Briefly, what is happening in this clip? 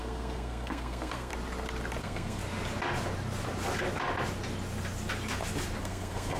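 Knocks and clatters of a plastic toilet seat and lid being handled and lowered onto a ceramic toilet bowl: light clicks throughout.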